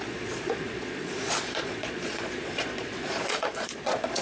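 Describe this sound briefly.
Hard plastic blister packaging and cardboard of a toy box being handled and pulled at.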